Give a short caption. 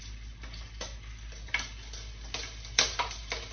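Whole jalapeño and serrano chiles sizzling as they are dropped one by one into hot avocado oil in a pan, with clicks of kitchen tongs against the pan. The sizzle comes in swells as more chiles go into the oil.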